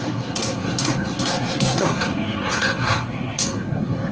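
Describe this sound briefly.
Kitchen knife trimming the stem end of a large eggplant on a wooden chopping board.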